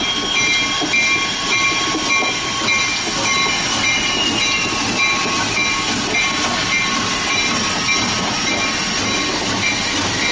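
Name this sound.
steam locomotive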